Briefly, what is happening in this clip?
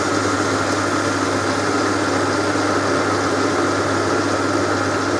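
Metal lathe running with a steady hum.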